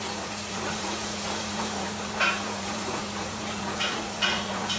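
A few light clinks of a utensil against a cooking pot on the stove, over a steady low hum and hiss.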